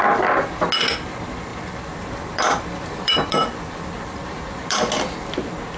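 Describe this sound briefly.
Small glass bowls clinking and tapping against a glass mixing bowl as spice powders are tipped and tapped out into yogurt. A scattered series of sharp clinks, several ringing briefly.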